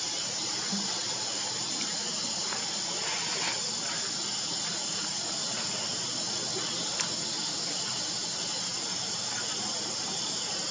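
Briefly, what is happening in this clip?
Steady, unbroken high-pitched drone of a chorus of insects, with a few short sharp clicks now and then.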